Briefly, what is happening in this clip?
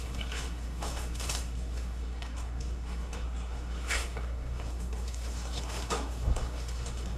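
Cardboard trading-card boxes being torn open and foil card packs handled and stacked: scattered crinkles and sharp rips.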